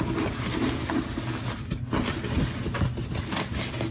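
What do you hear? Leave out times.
Small cardboard advent-calendar box being handled and opened by hand: irregular rustling and scraping with light taps and clicks.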